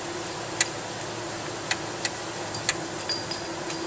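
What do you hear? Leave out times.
Irregular light metallic clinks and jingles of hand tools and bolts being handled against the engine's timing belt cover.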